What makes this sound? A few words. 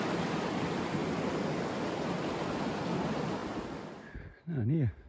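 stream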